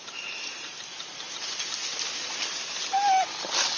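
A young macaque gives one short squeak about three seconds in, over a steady high hiss, and a sharp click follows just under a second later.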